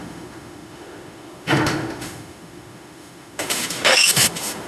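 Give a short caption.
Keys and a lock clicking.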